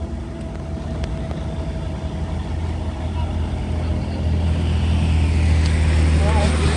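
A motorcycle passing close by on a highway, growing louder to its peak about five and a half to six and a half seconds in, over a steady low rumble.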